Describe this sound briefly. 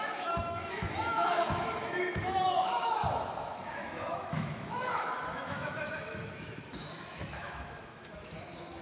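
Basketball game in a gymnasium: a ball bouncing on the hardwood court among the indistinct voices of players and spectators, all echoing in the large hall.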